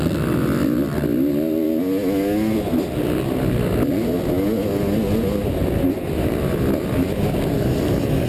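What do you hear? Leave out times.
Loud 1989 Honda CR500 single-cylinder two-stroke engine being ridden hard, revving up and backing off over and over, its pitch climbing and dropping with throttle and gear changes.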